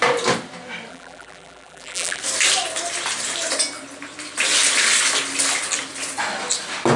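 Liquid being poured or splashed in two stretches of a few seconds each, with a sharp knock of a container or utensil near the end.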